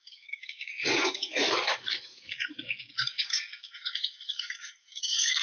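Close eating sounds: crunchy chewing of pickled mustard tuber, loudest about a second in, with small wet clicks of the mouth after it. A short slurp near the end as rice porridge is sipped from a bowl.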